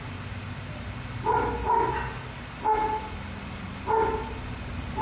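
A dog barking faintly: about five short, separate barks spread over a few seconds.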